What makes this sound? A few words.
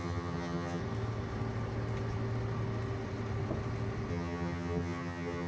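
truck engine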